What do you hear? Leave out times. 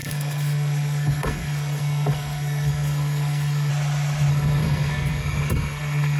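Ceramic tiles being set down and pushed into place on a plywood bed: a few sharp clicks and knocks.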